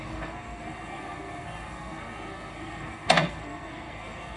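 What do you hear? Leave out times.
JCB backhoe loader's diesel engine running steadily as its hydraulic digging arm swings back to the soil bank.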